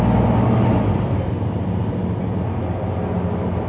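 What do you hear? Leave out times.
Diesel engine of a Mercedes-Benz Citaro C2 Euro 6 city bus running with a steady drone, heard inside the passenger cabin.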